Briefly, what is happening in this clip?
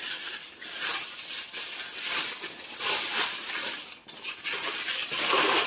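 Plastic packaging crinkling and rustling as hands dig through a cardboard box.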